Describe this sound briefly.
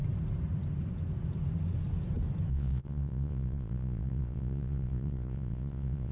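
Inside a moving car: steady low rumble of the engine and tyres rolling over a wet, hail-covered road.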